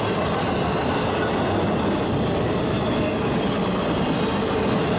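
Double-stack intermodal freight train's well cars rolling past close by: a steady noise of steel wheels running on the rails.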